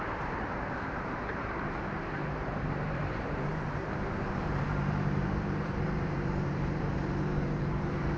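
Street traffic on a busy city avenue: a steady wash of car and road noise, with a low engine hum from idling vehicles coming in about two seconds in and holding. A brief knock sounds near the end.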